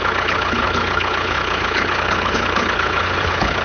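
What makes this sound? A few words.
tractor engine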